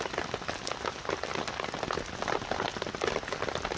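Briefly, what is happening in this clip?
Rain falling on a tarp shelter: a dense, irregular patter of drops that swells and eases a few times.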